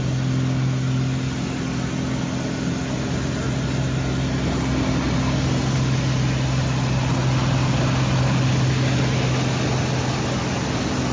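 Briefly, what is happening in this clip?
Pitts aerobatic biplane's piston engine and propeller droning steadily as heard inside the canopied cockpit.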